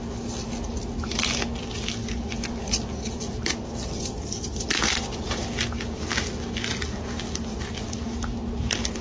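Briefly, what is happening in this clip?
Hands crushing soft dyed blocks into powder, making crisp, irregular crunches and crackles as the blocks break and crumble. Two crunches stand out louder than the rest.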